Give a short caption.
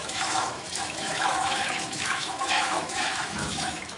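Cow being milked by hand: streams of milk squirting into a steel pail partly full of milk, one after another in a steady rhythm.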